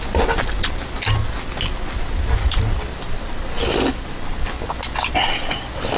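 Eating mul-naengmyeon: scattered soft mouth clicks, then two short slurps of cold noodles and broth, about four seconds in and again just before the end.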